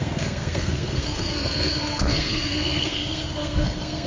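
A steady low mechanical rumble, with a sharp thump about two seconds in and a softer thump near the end. Faint high steady tones sound between them.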